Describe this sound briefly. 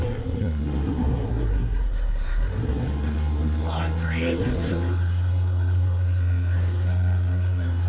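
Kioti RX7320 tractor's four-cylinder diesel engine heard from inside the cab, working hard as the front loader pushes a heavy slash pile of logs and brush. Its pitch sags and recovers several times as the load comes on and eases.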